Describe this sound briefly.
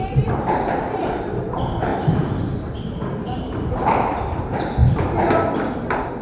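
Sharp thuds and knocks from a squash ball and players' feet on a squash court.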